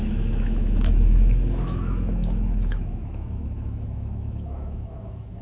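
Mouth and swallowing sounds of a person sipping soda from a can, with a few faint ticks. A low rumble swells about a second in and then fades.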